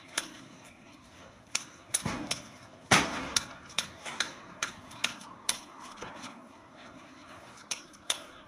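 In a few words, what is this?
hammer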